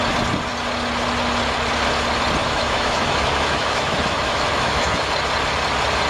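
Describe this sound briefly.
Caterpillar 3126 inline-six turbo diesel in a Sterling dump truck running at raised speed.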